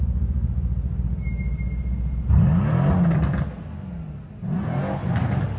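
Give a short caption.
Mercedes-AMG C-Class coupé's engine rumbling at low speed, blipped several times so the pitch sweeps up and falls back, with a couple of sharp cracks in between.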